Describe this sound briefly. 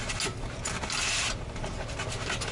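Steel folding knives with stag-horn handles and brass bolsters clinking and scraping against one another as they are handled and laid down on a table.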